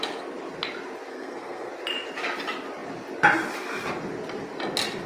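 A metal ladle knocking against a metal pot and glasses being handled and set down: several sharp clinks and knocks, one ringing briefly about two seconds in, the loudest about three and a half seconds in.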